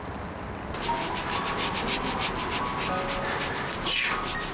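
Rapid rhythmic scratching against a window, about six strokes a second, starting about half a second in, with a brief high squeal near the middle.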